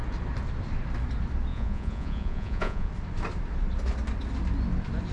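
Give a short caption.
Outdoor ambience: a steady low rumble.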